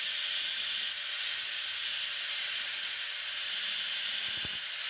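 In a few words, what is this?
hiss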